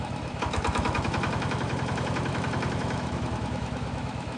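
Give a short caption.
Yanmar YC90-G walk-behind tiller's 9-horsepower diesel engine running steadily.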